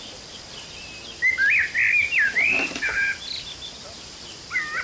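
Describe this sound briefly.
A songbird singing short, similar warbled phrases over and over, with brief pauses between them, over a faint steady hiss.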